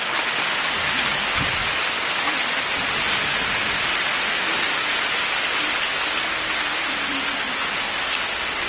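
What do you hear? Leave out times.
Steady, even hiss of outdoor field background noise, with a few faint clicks.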